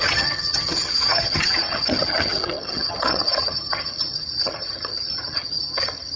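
Insects droning steadily at a high pitch, with scattered light clicks and knocks.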